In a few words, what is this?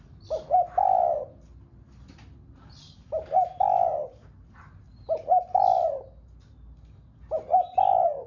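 dove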